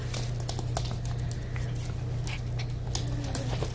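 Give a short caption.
Dogs' claws clicking and pattering on a laminate floor as a Yorkshire terrier–chihuahua cross puppy and a larger fluffy dog play.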